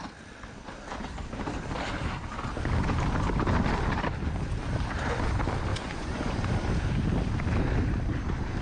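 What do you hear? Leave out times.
Downhill mountain bike riding fast down a wet, muddy dirt trail: tyres running over mud and roots, the bike clattering with many small knocks, and wind buffeting the microphone. It gets louder.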